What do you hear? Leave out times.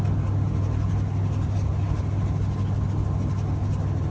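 Small fine-mesh kitchen sieve being tapped and shaken to sift cocoa powder.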